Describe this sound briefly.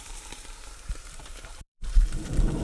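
Strip steak searing in olive oil in a hot frying pan: a steady sizzle.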